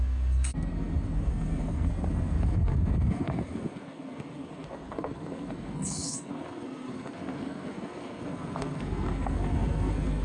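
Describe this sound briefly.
Nissan 180SX's engine running and revving up and down.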